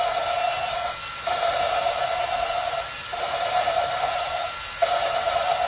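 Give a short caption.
Drill spinning an engine valve against its seat in a Toyota 2.5-litre cylinder head to lap it with grinding compound.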